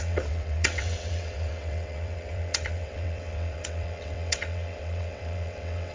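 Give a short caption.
A few faint, sharp clicks at irregular intervals over a low, steady hum.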